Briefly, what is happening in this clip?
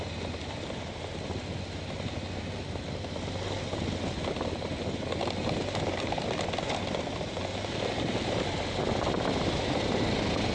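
Engine of a small off-road vehicle running steadily as it rolls down a steep, rough gravel road, with tyre noise and knocks and rattles over bumps.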